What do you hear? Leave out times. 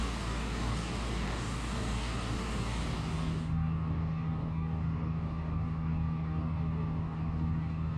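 A John Deere combine's engine and unloading auger run steadily while shelled corn pours into a gravity wagon.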